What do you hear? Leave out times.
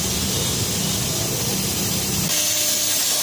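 CNC plasma torch arc cutting steel plate, a loud steady hiss.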